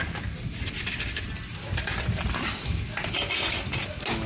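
Burning sparklers crackling: scattered sharp clicks and small pops, the loudest about two seconds in and again near the end.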